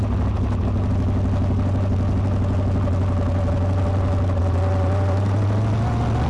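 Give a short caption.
Winged sprint car's V8 engine heard on board from the cockpit. It runs low and steady.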